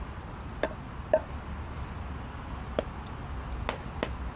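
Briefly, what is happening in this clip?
About eight short, sharp clicks and snaps at irregular intervals over a quiet background.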